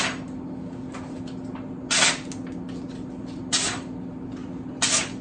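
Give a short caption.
Freshly sharpened kitchen knife slicing through a sheet of paper.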